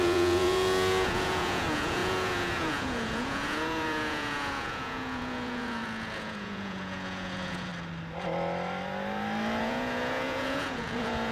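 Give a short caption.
Onboard engine sound of a track vehicle slowing off the circuit.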